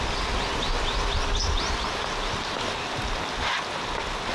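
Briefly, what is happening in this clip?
Shrimp sizzling in butter in a wok over a wood fire: a steady hiss.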